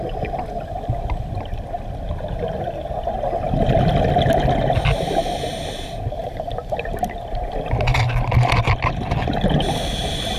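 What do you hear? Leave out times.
Scuba regulator breathing heard underwater through a GoPro housing.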